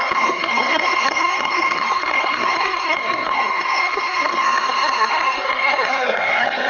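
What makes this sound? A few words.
horn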